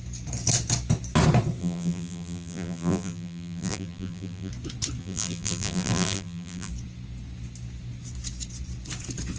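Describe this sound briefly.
Scattered clicks, taps and light knocks of plastic RC crawler suspension links, axle and small screws being handled and fitted together by hand, on an Element RC Gatekeeper kit chassis.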